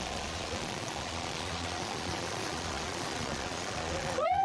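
Stream water rushing steadily over rocks. Near the end, a person gives one loud, high held call, a noise made to drive off bears.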